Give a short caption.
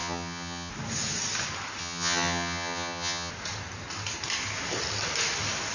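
Sharp knocks of hockey sticks and the puck during ice hockey play: a handful of separate cracks.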